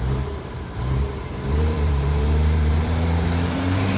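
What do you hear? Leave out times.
Big-rig semi-truck diesel engines through tall straight stacks, several trucks one after another, running loud and barking on the engine (Jake) brake, the pitch sliding down as the revs fall. Loud stretches alternate with quieter gaps where one truck gives way to the next.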